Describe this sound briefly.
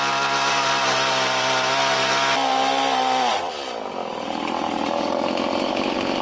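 Gas chainsaw cutting through a log, its engine note dipping several times as the chain bites.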